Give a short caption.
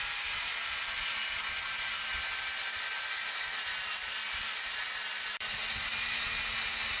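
An aerosol spray can hissing as small parts are painted black.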